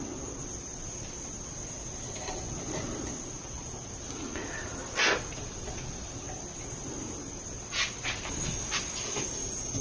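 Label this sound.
whine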